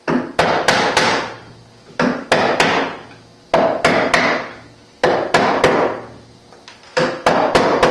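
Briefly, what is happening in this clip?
Bench chisel being struck into a hardwood board in quick bursts of three to five sharp blows, chopping out the waste of a half-blind dovetail socket.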